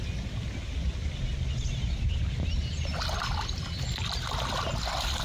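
Shallow river water splashing and sloshing around hands as a caught fish is let go, in irregular splashes starting about three seconds in.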